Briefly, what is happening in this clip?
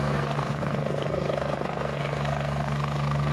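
Twin-turbine helicopter engines and rotors running loudly.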